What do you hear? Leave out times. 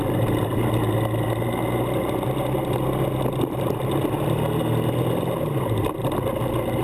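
Suzuki adventure motorcycle's engine running steadily while under way on a gravel road, over a constant rush of road and wind noise.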